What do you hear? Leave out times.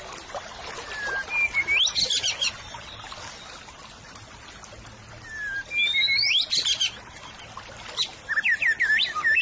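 Cucak ijo (green leafbird) singing.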